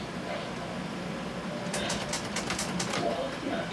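Screen (service) switch on a 1969 Sylvania tube colour TV being flipped and worked: a quick run of sharp clicks about two to three seconds in, over a faint steady hum. The repairer suspects a dirty screen switch.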